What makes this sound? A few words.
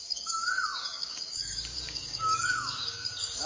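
bird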